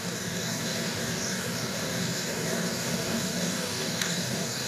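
Steady hiss of radio static from a Cardio DY-2727 car stereo's speaker, its tuner off-station now that no cassette is playing. A faint click comes about four seconds in.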